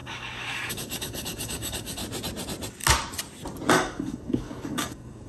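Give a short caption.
Pencil and crayon scratching across cardboard and paper in quick, repeated strokes, broken by a few sharp taps.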